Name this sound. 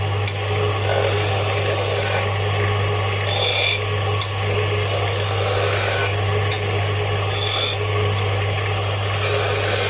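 wood lathe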